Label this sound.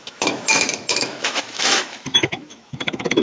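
wire cutters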